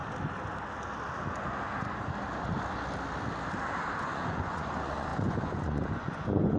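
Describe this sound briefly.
Wind rushing over the microphone of a moving bicycle, with steady road noise underneath.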